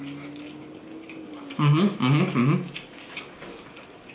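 A man humming with his mouth full while chewing: a long low "mmm", then about two seconds in a louder run of short rising hums of approval, followed by faint chewing.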